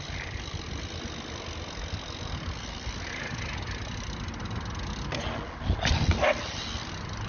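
Mountain bike being ridden, picked up by a phone mounted on the bike: a steady low rumble of riding noise, with a few sharp clatters about six seconds in.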